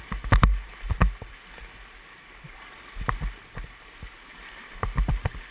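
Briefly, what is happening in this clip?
Whitewater splashing and slapping against a Nova Craft open canoe and the camera as the canoe swamps in a rapid.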